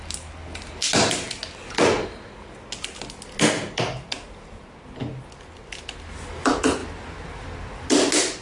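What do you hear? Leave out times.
Coconut shell clamped in a vise being struck and pried along its crack with a metal tool: a string of sharp, irregular knocks and cracks as the hard shell splits open.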